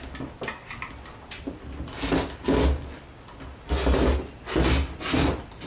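Rotary cutter drawn along an acrylic ruler through layered cotton fabric on a cutting mat: about five short scraping cutting strokes in the second half, after a few faint clicks of handling.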